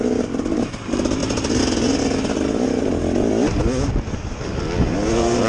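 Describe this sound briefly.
Dirt bike engine running under varying throttle, its pitch rising and falling as it revs and eases off, with a few knocks from the bike jolting over rocks.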